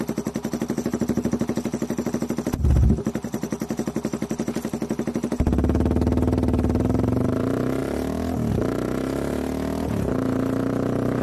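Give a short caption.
Loud exhaust of a Yamaha Serow 225 single-cylinder four-stroke engine, fitted with an RSV aftermarket muffler and a SUDCO PWK28 flat-slide carburettor.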